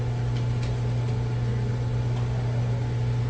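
A steady low-pitched hum that runs unchanged, with a few faint, scattered ticks over it.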